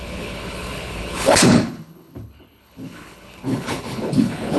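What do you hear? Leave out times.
Driver swung at a teed golf ball in an indoor simulator bay.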